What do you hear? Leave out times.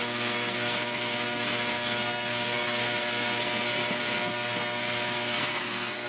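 Armstrong Magic-Pak heat pump running: a steady, very loud mechanical hum and rush with several constant tones, holding at 92 dB on a sound level meter close to the unit.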